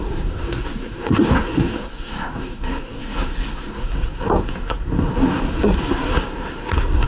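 A few short knocks and clunks, four spread over several seconds, over low background noise in a small room.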